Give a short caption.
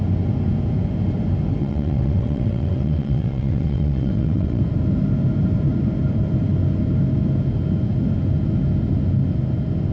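Airliner cabin noise in flight: the turbofan engines and airflow give a steady low rumble.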